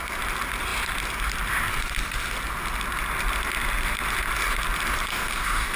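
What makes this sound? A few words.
skis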